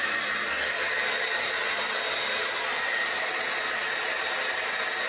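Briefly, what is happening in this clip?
Handheld hair blow dryer running steadily, blown onto an adhesive-coated wig cap to dry the glue.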